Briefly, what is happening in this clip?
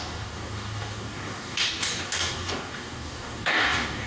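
Hand wrench and socket on the engine bolts of a 1997 Polaris Sportsman 500 being tightened a quarter turn each: scattered sharp metal clicks and clinks, a few in quick runs.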